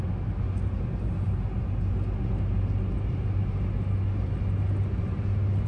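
Steady road noise inside a moving car at highway speed: tyre and engine noise with a constant low hum.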